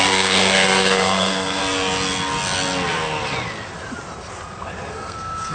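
Electric RC biplane's motor and propeller whining steadily while the plane hangs on its prop. About three and a half seconds in, the pitch slides down and holds lower as the throttle is eased, and the sound gets quieter.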